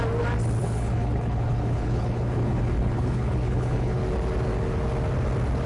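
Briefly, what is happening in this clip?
Steady road and engine noise inside a moving car's cabin on a wet road: a constant low hum with tyre hiss over it.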